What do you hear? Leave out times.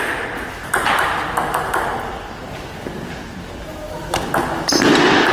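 Table tennis ball clicks: applause dies away, scattered bounces of the ball follow.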